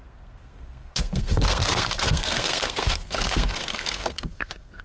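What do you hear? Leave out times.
Hands rummaging through cardboard boxes of crumpled packing paper: rustling and crinkling of paper and cardboard, with knocks from items being shifted.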